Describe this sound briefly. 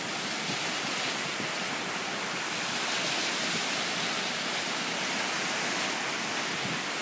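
Atlantic surf breaking and washing over a rocky shore ledge: a continuous rushing wash that swells several times as waves break against the rocks.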